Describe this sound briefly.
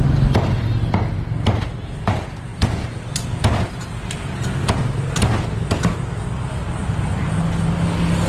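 Cleaver chopping a roasted duck on a round chopping block: sharp, irregular knocks, often in quick runs. Under them is a steady low rumble.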